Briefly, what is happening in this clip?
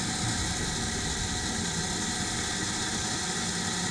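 Petrol rotary lawn mower with a Honda engine running and cutting grass, a loud low engine drone.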